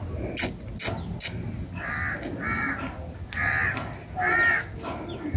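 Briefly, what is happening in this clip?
Indian ringneck parrot giving short, harsh calls, mostly in pairs, again and again.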